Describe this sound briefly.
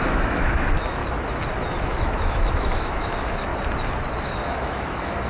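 Outdoor ambience: a steady rumble and hiss.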